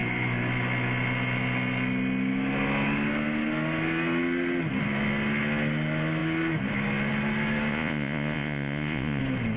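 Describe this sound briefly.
Suzuki SV650S's 90-degree V-twin engine at track speed, heard from on the bike: its revs climb through the gears and drop sharply several times as it accelerates out of corners and shuts off for the next.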